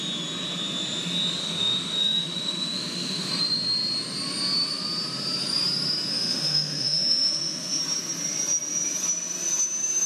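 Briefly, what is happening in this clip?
Kaman K-MAX helicopter's turboshaft engine spooling up on the ground as its intermeshing rotors run up to speed.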